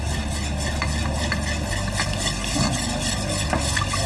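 A utensil stirring in a granite-coated pot, with light irregular clicks against the pot over a low steady hum, as stock is worked into a flour roux for a white sauce.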